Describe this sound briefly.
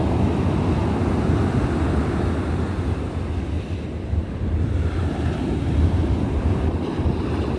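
Sea surf breaking and washing up onto a sandy beach, a steady rushing that swells and eases. Wind buffets the microphone with a heavy low rumble.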